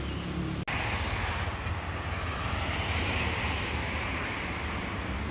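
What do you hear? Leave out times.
Road traffic on a busy multi-lane road.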